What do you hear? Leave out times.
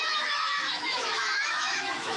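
Crowd of boys and men shouting together in a walking procession, many voices overlapping at once, children's voices high and prominent, loud and unbroken.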